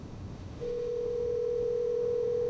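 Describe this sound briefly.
Phone call being placed: a click, two short touch-tone keypad beeps.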